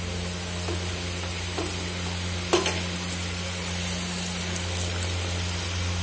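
Samosas deep-frying in hot oil in a steel pan, just dropped in: a steady sizzle with a few sharp pops, the loudest about two seconds in.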